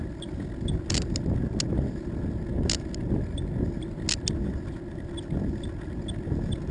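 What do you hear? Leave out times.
Wind buffeting the microphone of a camera on a moving bicycle, a steady low rumble.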